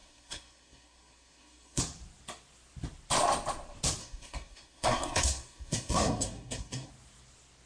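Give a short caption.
Irregular sharp knocks and thumps.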